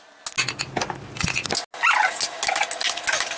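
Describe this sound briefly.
Glass jars and a metal spoon knocking and clinking in frequent small taps as chopped vegetable salad is packed into the jars by hand.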